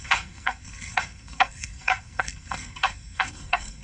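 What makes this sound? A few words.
water buffalo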